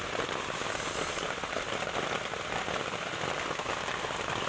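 Steady rain, a dense crackling patter of countless drops.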